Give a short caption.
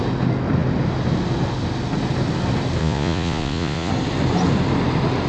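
JCB 3DX backhoe loader's diesel engine running steadily while it works a pile of crushed stone.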